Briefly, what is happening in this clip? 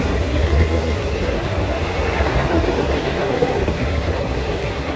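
Freight cars, covered hoppers and boxcars, of a long freight train rolling past close by: a steady, loud rumble of steel wheels on the rails.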